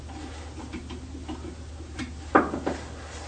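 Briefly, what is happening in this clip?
Scattered light metal clicks and taps from a steel tub suspension spring and a spring-hook tool as the spring is worked into its hole on a washing machine's tub.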